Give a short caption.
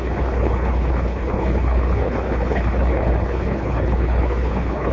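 Steady road and engine noise inside a car's cabin while cruising at highway speed: an even low rumble with tyre noise and no change throughout.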